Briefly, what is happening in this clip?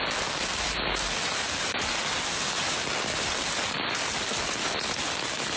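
Heavy rain pouring onto a flooded street with floodwater running across it, a steady hiss.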